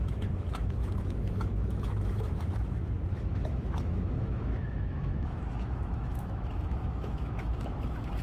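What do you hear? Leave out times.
Steady low rumble of city traffic, with scattered faint clicks and a faint high tone a few times.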